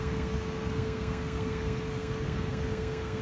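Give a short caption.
Christ Genius Vitesse rollover car wash running its drying blowers: a loud, steady rush of air with one constant hum in it.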